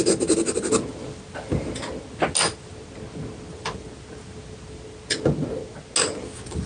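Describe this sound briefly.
Pencil shading on paper.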